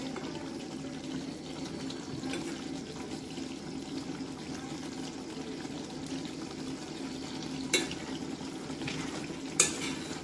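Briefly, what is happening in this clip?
Chicken and jackfruit curry simmering in a cast-iron kadai, a steady bubbling hiss.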